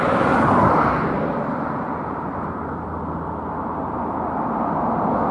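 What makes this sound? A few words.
vehicle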